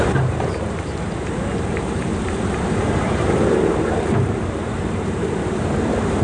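Diesel engines of a KiHa 183-series limited-express railcar idling at a station platform: a steady low drone with a faint hum above it.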